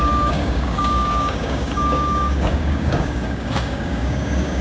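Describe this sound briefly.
Diesel engines of a wheel loader and a rear-loader garbage truck running steadily, with a backup alarm beeping in three runs.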